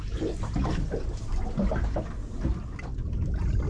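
Water sloshing and lapping against a small boat's hull in irregular splashes, over a steady low rumble.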